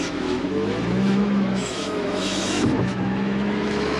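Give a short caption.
Wheel loader's diesel engine running and revving, its pitch rising and falling.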